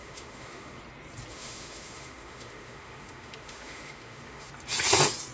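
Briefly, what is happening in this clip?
Hands tossing and squeezing sauced bibim-guksu noodles and greens in a stainless steel bowl: wet squelching with many soft low thumps.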